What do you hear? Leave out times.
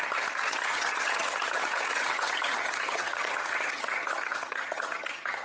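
Audience applauding.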